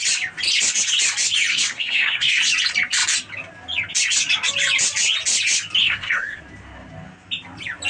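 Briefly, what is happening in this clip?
Budgerigars chattering and chirping in quick, high-pitched bursts, with a few short lulls between them.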